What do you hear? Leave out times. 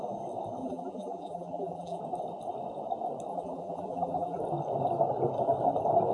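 Underwater ambience picked up by a submerged Insta360 action camera: a steady, muffled rushing wash that swells and eases slowly.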